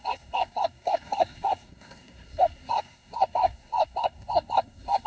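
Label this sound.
animal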